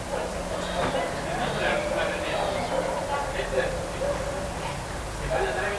Record by : Alexadros hadjitimotheou
Αποκεντρωμένη Διοίκηση Ηπείρου - Δυτικής Μακεδονίας, Ελλάς, 7 August 2021, 20:52